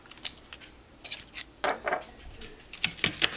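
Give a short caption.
Chef's knife coarsely chopping a yellow onion on a tiled countertop: irregular crunching cuts with sharp knocks of the blade against the tile.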